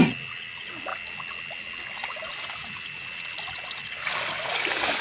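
Water trickling and splashing as a fishing net is lifted out of shallow water, growing louder about four seconds in. A sudden loud burst of noise at the very start, with a steady high tone in the background.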